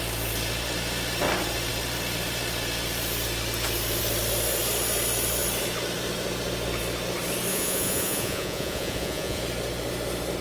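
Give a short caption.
Radio-controlled excavator running with a steady low mechanical hum while it digs and loads. A few sharp knocks come through.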